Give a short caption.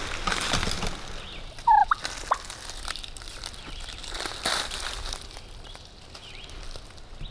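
Wild turkey gobbler gobbling several times, with a quieter spell after.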